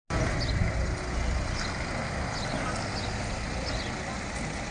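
A car engine running at low speed, a steady low rumble, with faint short high chirps over it. The sound cuts out for a moment just after the start.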